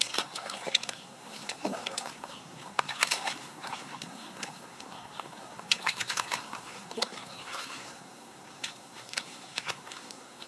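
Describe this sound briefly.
A dog splashing about in a shallow muddy puddle: repeated, irregular sloshes and splashes of water.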